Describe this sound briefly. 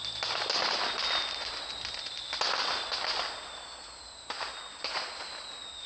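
Aerial fireworks display.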